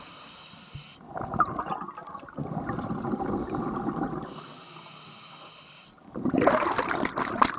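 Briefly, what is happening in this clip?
Scuba diver breathing through a regulator underwater.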